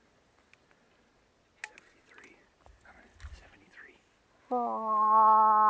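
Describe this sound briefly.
A bow shot at a bull moose.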